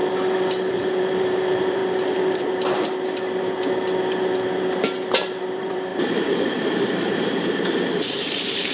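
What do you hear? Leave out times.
Metal ladle scraping and clanking against a steel wok as shrimp and pork sizzle in it over a charcoal stove, with clusters of sharp strikes.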